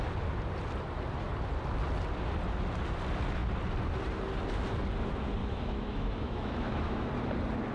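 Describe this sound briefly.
Wind buffeting the microphone over the wash of the sea.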